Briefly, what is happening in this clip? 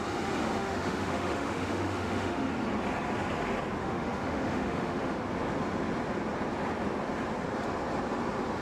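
Wind rushing over the phone's microphone at an open car window, over the road noise of the moving car.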